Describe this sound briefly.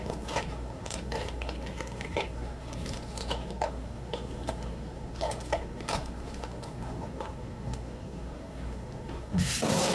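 Green peppers being cored by hand on a plastic cutting board: scattered light snaps, taps and clicks as stems are pulled out and peppers are set down.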